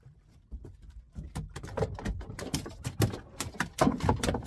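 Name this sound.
handling noise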